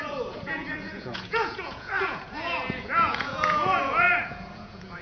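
Men's voices calling out and talking over one another on an open training pitch, loudest around the middle, with a couple of sharp knocks in between.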